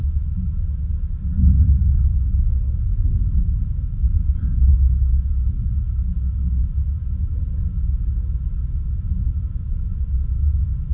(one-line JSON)
{"title": "Snezka mountain, Czechia, contact mic on armature", "date": "2017-08-15 12:10:00", "description": "contact microphone on a piece of armature found on the top of the mountain", "latitude": "50.74", "longitude": "15.74", "altitude": "1592", "timezone": "Europe/Prague"}